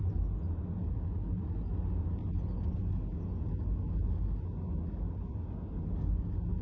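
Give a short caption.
Car driving along a road: a steady low rumble of tyre and engine noise, heard from inside the car.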